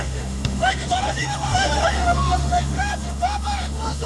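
Football players calling and shouting to one another across the pitch during a practice match: many short calls from several voices, overlapping, over a steady low hum. A single sharp thump, such as a ball kick, about two-thirds of a second in.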